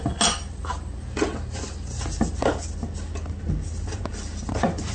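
Scattered light knocks and clinks of kitchen utensils being handled against a steel mixing bowl and a wooden cutting board, about half a dozen at uneven intervals, over a low steady hum.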